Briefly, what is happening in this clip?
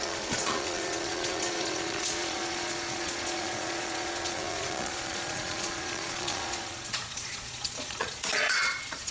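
Eggplant pieces deep-frying in hot oil in a small saucepan, sizzling steadily, while a silicone spatula stirs and scrapes against the pan and lifts pieces out into a wire strainer.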